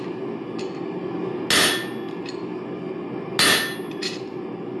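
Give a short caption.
Hammer blows on the top die of a guillotine fullering tool, driving it into a red-hot railroad spike to neck the steel.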